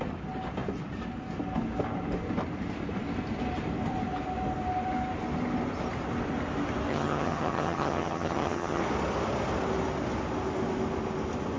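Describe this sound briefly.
A heritage diesel locomotive passing, its engine running under power as the wheels click over rail joints.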